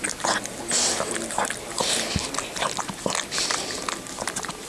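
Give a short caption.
Yorkshire Terrier mother licking and nibbling her newborn puppy: a busy run of irregular wet smacks, slurps and small clicks of tongue and teeth.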